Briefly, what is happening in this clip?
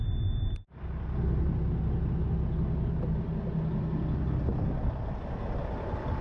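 Tractor-unit truck's diesel engine idling, heard from the cab.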